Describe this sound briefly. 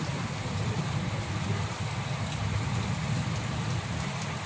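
Steady rain falling: a continuous hiss with scattered drop taps.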